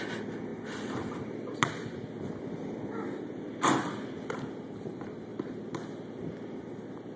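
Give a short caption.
A basketball bouncing on a concrete floor and hitting the backboard and rim: a few separate sharp thuds.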